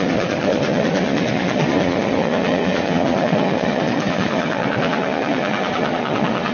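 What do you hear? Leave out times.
LNER B1 class 4-6-0 steam locomotive 61306 Mayflower working hard as it accelerates.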